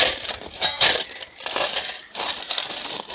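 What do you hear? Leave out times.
Frozen, icy snow crunching and cracking.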